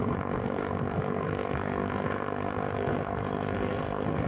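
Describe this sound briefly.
Motorcycle engine running while riding along a road.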